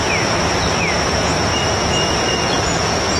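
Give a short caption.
Outdoor nature ambience: a steady high-pitched insect drone, typical of crickets.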